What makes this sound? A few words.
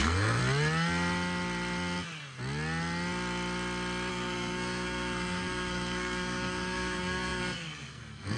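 brush cutter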